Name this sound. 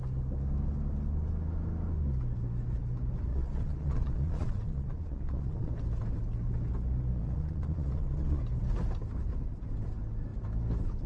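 truck engine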